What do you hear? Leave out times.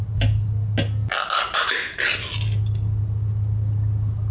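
Kitchen prep sounds.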